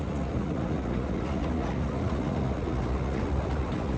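A 2 ft narrow-gauge steam train running, heard from aboard: a steady rumble and clatter of wheels over the track, with occasional clicks.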